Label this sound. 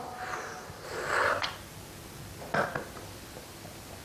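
azan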